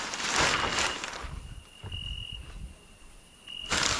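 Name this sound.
vehicle cover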